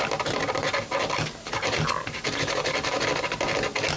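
Cotton bud scrubbing the solder pads and holes of a circuit board: a rapid, uneven dry scratching.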